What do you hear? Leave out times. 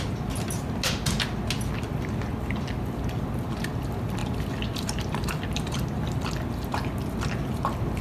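Dog eating raw ground-meat dog food from a glass bowl: wet smacking and chewing with scattered sharp clicks over a steady low hum.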